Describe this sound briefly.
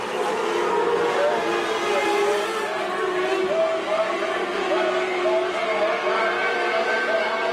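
A pack of modlite dirt-track race cars racing on the oval, several engines at once.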